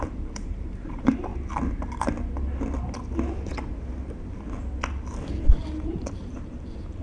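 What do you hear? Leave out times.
Crunching and chewing of crispy fried shell-shaped macaroni chips, with a sharp crackle at each bite and softer chewing between.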